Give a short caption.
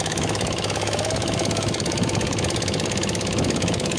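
Fishing boat's engine running steadily: a constant low drone.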